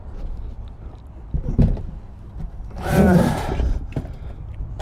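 Small mini-PC cases being handled and stacked: a few sharp knocks and clatters over a low steady hum, with a louder half-second sound about three seconds in.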